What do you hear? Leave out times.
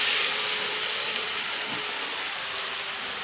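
KATO N-scale E6 series Komachi model shinkansen running along its track: a steady mechanical rattle of wheels and drive with a faint hum.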